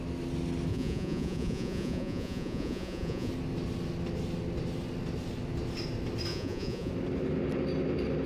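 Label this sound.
tractor engine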